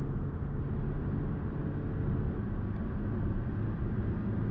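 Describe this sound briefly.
Audi A5 2.0 TDI inline-four turbodiesel pulling at full throttle, heard from inside the cabin.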